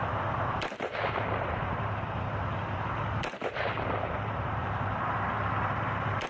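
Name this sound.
rifle gunshot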